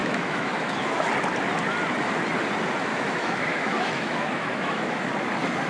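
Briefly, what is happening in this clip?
Sea surf washing steadily in shallow water, an even rushing noise, with faint distant voices now and then.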